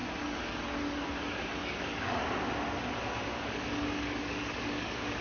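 Steady hum and rush of running machinery, with a low drone that fades in and out.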